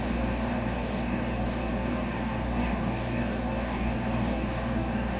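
Steady background hum with a faint hiss and a few thin, unchanging tones; nothing starts or stops.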